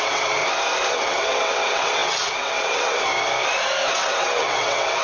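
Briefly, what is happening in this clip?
JML 360° Swivel Sweeper's battery-powered four-brush head running with a steady whine that wavers slightly in pitch as it is pushed over a doormat. A few sharp clicks and rattles come as it picks up rice and small nuts and bolts.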